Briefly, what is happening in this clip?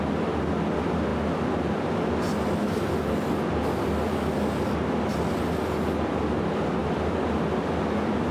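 Spray-booth exhaust fan running loudly and steadily, pulling paint fumes out of the room. Over it, an aerosol can of primer sprays in short hissing passes, in four groups of about three bursts each.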